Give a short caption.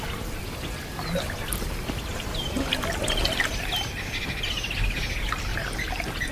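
Water birds calling in short chirps.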